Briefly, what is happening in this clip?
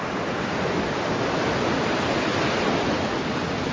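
Ocean surf: waves breaking and washing up a sandy beach in a steady rush of foam that swells and eases gently.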